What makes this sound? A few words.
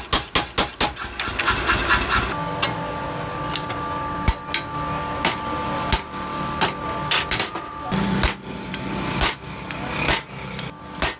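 power hammer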